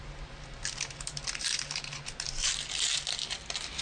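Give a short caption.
Foil wrapper of a 2020-21 Upper Deck Series 2 hockey card pack being torn open and crinkled.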